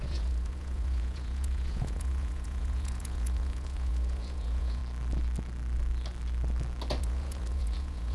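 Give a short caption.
Scattered light clicks and taps of hands handling a 4-conductor 22-gauge wire and small tools at a controller board, over a steady low hum.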